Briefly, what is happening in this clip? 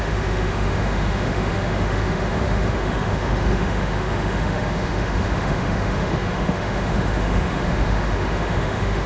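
Steady road and engine noise from inside a moving car, a constant low rumble with a faint steady hum.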